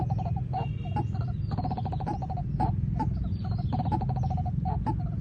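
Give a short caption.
White-breasted waterhens calling: bouts of rapid notes repeated at one pitch, over and over, with scattered clicks and a low steady hum underneath.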